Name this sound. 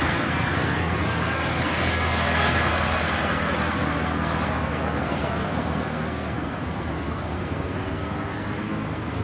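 car and airliner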